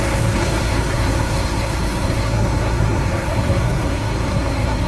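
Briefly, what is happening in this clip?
Diesel engine of a Putzmeister BSF52.16Z concrete boom pump truck running steadily.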